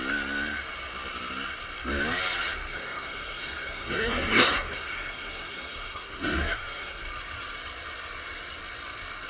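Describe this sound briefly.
1995 Honda CR250R's single-cylinder two-stroke engine, with full Pro Circuit pipes, revving up and backing off again and again while the bike is ridden on a trail. There are about a dozen rising and falling rev sweeps, with the engine running steadily between them.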